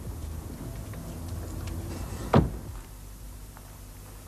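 A door shutting with a single sharp thump about halfway through, over a low steady hum.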